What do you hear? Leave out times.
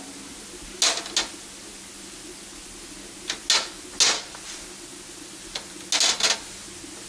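Glass-like marbles of an Abalone board game clacking against each other and the plastic hexagonal board as they are pushed.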